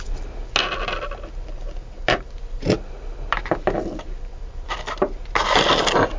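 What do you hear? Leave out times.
Nail-art work at close range: sharp little clicks and taps of tools and small bottles being handled, with short scraping hisses.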